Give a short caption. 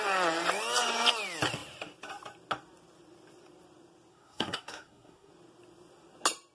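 Electric blender puréeing a chicken mixture, its motor pitch dipping and rising again and again as it bogs down and frees up in the meat.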